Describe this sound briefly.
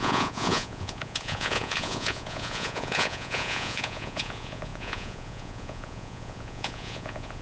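A sheet of origami paper being handled and folded: rustling and sliding on the tabletop, with sharp crackling ticks as folds are pressed flat.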